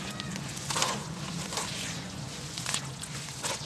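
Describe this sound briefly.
Hands crumbling chunks of sand-cement in water and squeezing the wet mix: irregular gritty crunches and crackles with wet squishing. A steady low hum runs underneath.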